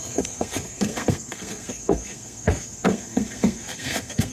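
A hand patting and pressing down the carpeted trunk floor board of a 2023 Subaru WRX, making a quick, irregular run of dull knocks, about three a second, with a few louder ones in the middle. This is the check that the board sits flush over the fitted donut spare. Steady insect chirring carries on underneath.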